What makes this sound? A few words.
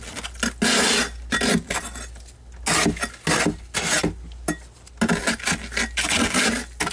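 frost scraping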